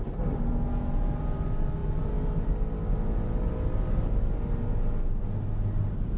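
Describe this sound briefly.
Supercharged Subaru BRZ's 2.0-litre flat-four engine, heard from inside the cabin while driven hard on track. It climbs in pitch under acceleration and drops back on lifts and shifts, several times over.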